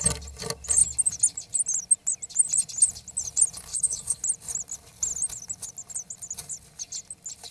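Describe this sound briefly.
Nestlings inside a nest box giving thin, very high-pitched begging cheeps in rapid trains, with soft scratching and rustling of the nest.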